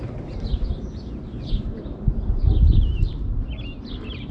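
Songbirds singing, a quick run of short chirps and warbling notes. A few dull low thumps come about two to three seconds in.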